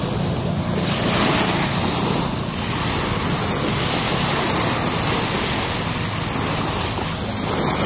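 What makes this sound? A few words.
waves and speedboat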